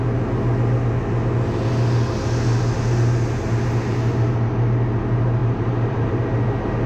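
Steady low hum of running ship engine-room machinery, heard from inside the main engine's scavenge air space, with a hiss that swells from about one and a half to four seconds in.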